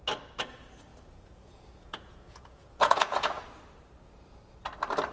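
18 mm socket wrench and end wrench working the bolt of a UTV's rear radius rod: two sharp metallic clicks, then a burst of rapid clicking about three seconds in, the loudest part, and a shorter burst near the end.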